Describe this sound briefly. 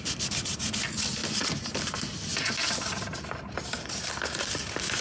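A sheet of paper being folded and creased by hand: irregular rustling, rubbing and crinkling, with small clicks as folds are pressed flat.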